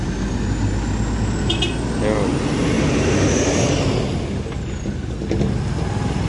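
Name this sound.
truck engine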